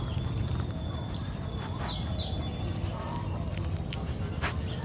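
A husky sniffing and stepping over gravel close up, its paws making scattered clicks and crunches on the stones over a steady low rumble. A bird chirps twice about halfway through.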